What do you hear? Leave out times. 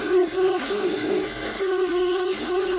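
Esco Prepzilla pipe end prep machine running steadily, its motor giving a loud whine as the cutter bevels a steel pipe end and peels off a curling chip. The pitch sags and recovers slowly a few times as the cutting load changes.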